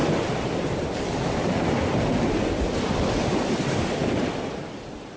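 Sea waves and surf washing in a steady noisy rush, fading out over the last second and a half.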